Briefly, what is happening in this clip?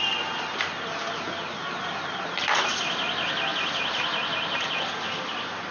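Handling noise from a plastic skeleton mask and its cloth hood being picked up and moved.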